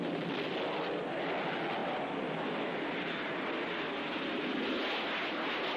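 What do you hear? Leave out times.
Aircraft engine noise: a steady, dense rush with faint sliding tones running through it.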